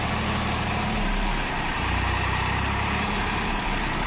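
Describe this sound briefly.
A steel shovel scrapes and strikes sand in a tractor trolley several times.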